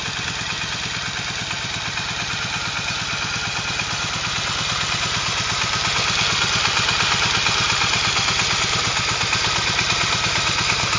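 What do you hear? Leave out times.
1983 Yamaha XS650 Special's air-cooled 650 cc parallel-twin engine idling steadily through its original chrome silencers, with an even, regular exhaust beat; the seller describes it as running flawlessly.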